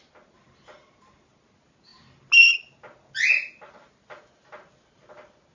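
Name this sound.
lorikeet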